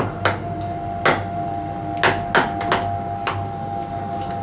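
A hand beating thick urad dal batter in a bowl, with irregular sharp knocks and slaps against the bowl, about seven in all, over a faint steady hum.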